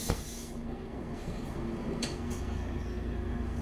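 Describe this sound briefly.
2024 MAN Lion's City 12C city bus with a Voith D864.6 automatic gearbox.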